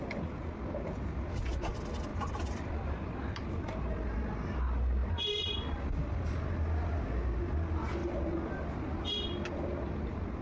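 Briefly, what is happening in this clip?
Steady low rumble of road traffic.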